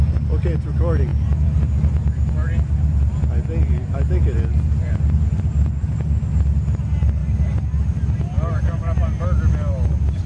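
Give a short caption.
Engine of a 1967 Oldsmobile convertible running in a steady low rumble as the car cruises slowly.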